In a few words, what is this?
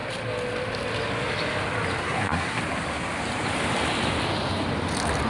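wind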